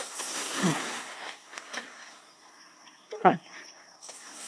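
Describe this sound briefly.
Insects trilling steadily in one high, faintly pulsing tone.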